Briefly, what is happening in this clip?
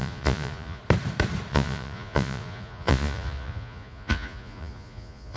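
Daytime fireworks: aerial shells bursting with sharp bangs.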